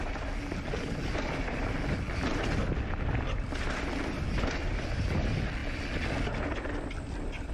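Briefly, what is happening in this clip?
Downhill mountain bike ridden fast down a dirt trail: a steady rush of wind over the camera microphone and tyres on dirt, broken by frequent knocks and clatters as the bike hits bumps.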